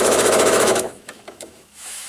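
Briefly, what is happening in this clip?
Electric sewing machine stitching through half-square-triangle foundation paper and fabric with a short stitch length.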